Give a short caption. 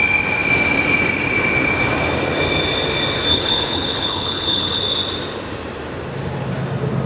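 Double-stack intermodal freight train rolling past on a curve, wheels and cars running steadily.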